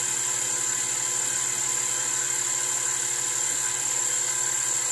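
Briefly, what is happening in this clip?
Princess House stand mixer motor running, its flat beater kneading tamale masa in the steel bowl.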